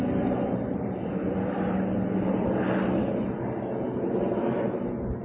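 A steady engine drone with a low, even hum.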